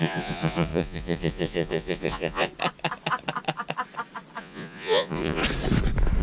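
Hearty laughter, a long run of rhythmic 'ha-ha' pulses at about six a second, lasting about five seconds. From about five seconds in, wind rumbles on the microphone.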